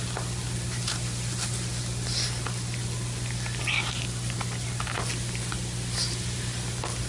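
Boston terrier chewing a tennis ball, his teeth giving a few sharp clicks and soft gnawing sounds, over a steady low hum.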